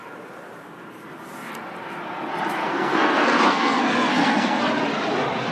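Engine noise of something passing by, swelling steadily to a loud peak about two and a half to four and a half seconds in, then fading near the end.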